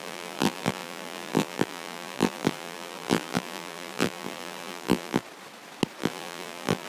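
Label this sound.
audio glitch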